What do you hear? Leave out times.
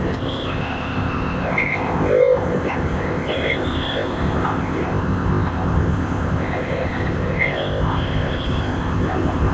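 Indistinct voices talking over a steady wash of road traffic and vehicle noise.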